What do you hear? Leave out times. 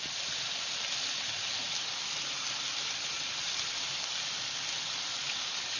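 Sliced carrots, potatoes and onion frying in a pan.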